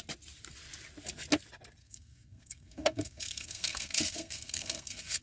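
Paper wrapper on a slice of cake being handled and peeled, with crinkling and scattered small clicks and taps, over the steady low hum of a car.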